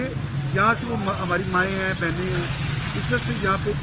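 A man speaking over a steady low hum.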